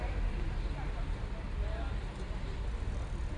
Binaural recording of the square. First of several recordings to describe the square acoustically. The 19th of May 2017 was a rainy day, the cars are quite loud.
Koblenz, Germany, May 2017